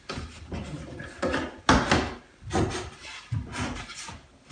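Wooden window jamb board scraping and knocking against the window frame as it is pushed by hand into the opening, in several short irregular strokes, with a sharp knock about two seconds in.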